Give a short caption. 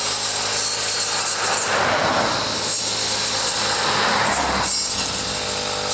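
Brush cutter fitted with an Ergo-Schnitt safety grass-cutting blade, running steadily while the blade cuts through grass.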